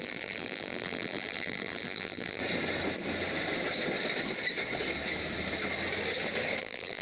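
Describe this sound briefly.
Komatsu crawler bulldozer at work: its diesel engine and steel tracks running steadily and without a break.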